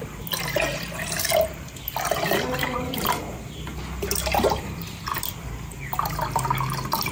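Water trickling and dripping from a plastic cup into a steel tumbler, in faint, irregular drops and splashes.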